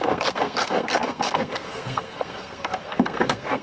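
Long sun visor screws being driven by hand with a screwdriver through a plastic roof console: short, irregular scraping and creaking clicks as the screws turn and bite.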